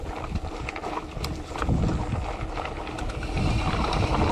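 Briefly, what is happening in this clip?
Mountain bike riding down a rough, rocky dirt trail: tyres crunching over stones and the bike rattling over bumps, with wind rushing over the action camera's microphone.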